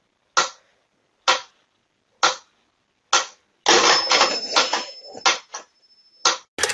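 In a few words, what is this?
metronome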